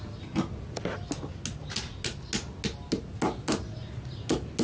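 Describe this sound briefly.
Metal striking a steel anvil post.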